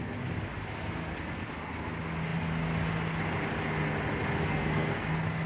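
Large truck's diesel engine running close by, a steady rumble with a low hum.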